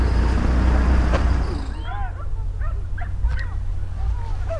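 Pack of boar-hunting hounds yelping: many short, high cries that rise and fall, overlapping and repeating, starting about two seconds in. Before that there is a rushing noise with a low rumble.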